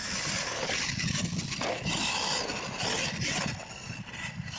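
Radio-controlled monster truck driving on a dirt track: its drivetrain and tyres on the dirt come and go in bursts as the throttle is worked.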